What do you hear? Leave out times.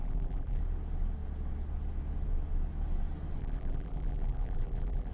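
Steady drone of a single-engine light aircraft's piston engine and propeller in flight, heard from inside the cabin.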